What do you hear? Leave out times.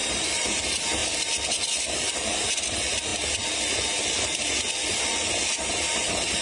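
Electric hand mixer running steadily at a constant speed, its twin beaters whisking a thin cocoa sponge batter in a glass bowl.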